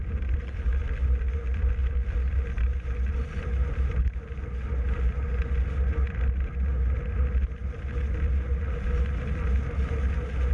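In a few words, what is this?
wind noise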